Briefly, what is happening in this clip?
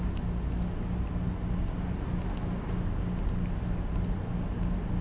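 Computer mouse clicking as anchor points and tools are selected: about a dozen sharp clicks at irregular intervals, many in quick pairs. Underneath runs a steady low hum and hiss.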